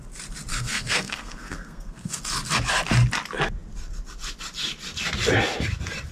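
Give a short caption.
Pork being cut with a blade in irregular back-and-forth rasping strokes, like sawing, with small knocks between the strokes.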